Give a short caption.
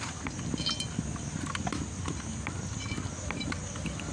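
Scattered light clicks and crackles from a wood fire in a clay stove.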